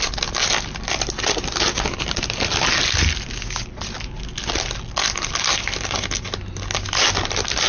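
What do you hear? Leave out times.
Wrappers of 2018 Topps Heritage baseball card packs being torn open and crinkled by hand, in repeated irregular rustling bursts.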